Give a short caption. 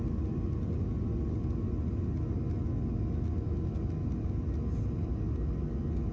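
Boeing 737-800's CFM56 turbofan engines heard from inside the cabin over the wing, running steadily with a heavy rumble and a steady whine early in the takeoff roll.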